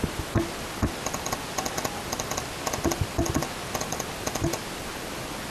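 Paintball markers firing: two sharp, louder pops about half a second in, then quick strings of fainter pops in bursts of two to four until about four and a half seconds in, over a steady hiss.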